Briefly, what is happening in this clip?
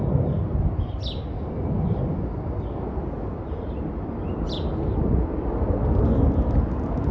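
Low jet rumble from a Boeing 737-800's CFM56-7B turbofan engines as the airliner flies overhead, growing steadily louder. A few short bird chirps sound over it.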